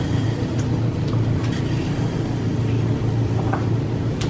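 Steady low hum, with a few faint crinkles and clicks of plastic cling wrap being pulled off the roll and handled.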